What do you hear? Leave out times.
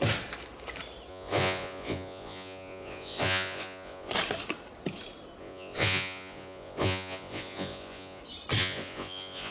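Wood being chopped.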